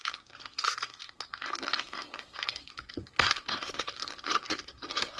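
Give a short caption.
Foil wrapper of a 2023 Donruss football trading-card pack crinkling and tearing as the pack is ripped open by hand.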